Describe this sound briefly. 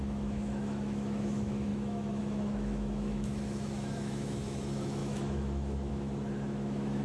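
Steady workshop machinery drone with an unchanging low hum, its pitch and loudness constant throughout. Short patches of high hiss come and go over it several times.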